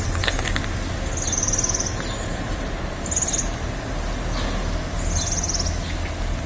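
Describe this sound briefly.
Outdoor ambience.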